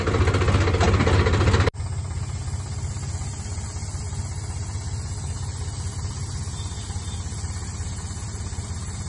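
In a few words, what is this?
tractor engine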